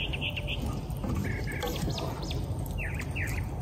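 Wild birds chirping in several short bursts over a faint outdoor background hum, with a couple of soft taps and scrapes from a wooden spatula spreading spinach in a cast-iron skillet.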